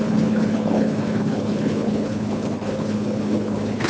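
Steady, fairly quiet hum of a small motor, made of several even tones. Near the end, a brief rustle of paper as a magazine is handled.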